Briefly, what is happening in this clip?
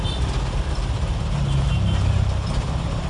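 Engine of an old 1990s Mitsubishi diesel medium bus running under way, heard from inside the passenger cabin.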